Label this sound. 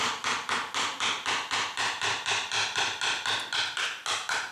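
mallet and gouge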